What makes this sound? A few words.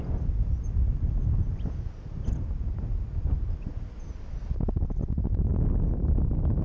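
wind noise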